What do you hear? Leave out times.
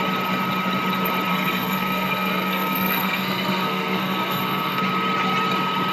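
Metal lathe running steadily while its cutting tool turns a metal sleeve, peeling off curled chips: a steady hum with a constant high-pitched whine over it.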